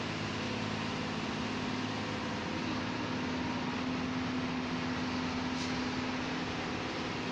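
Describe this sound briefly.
Truck diesel engine pulling steadily in low gear up a climb, heard from inside the cab as a continuous drone with road noise.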